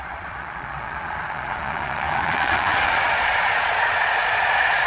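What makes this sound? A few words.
train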